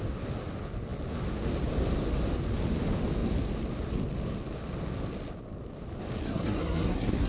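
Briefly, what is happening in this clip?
Loud wind buffeting the microphone of a camera mounted on a hang glider in flight, rushing and easing off several times as the airflow changes.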